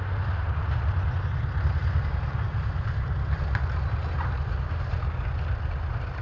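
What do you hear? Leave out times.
Twin Wright R-2600 radial engines of a North American B-25 Mitchell bomber running as it rolls along the runway, a steady deep rumble.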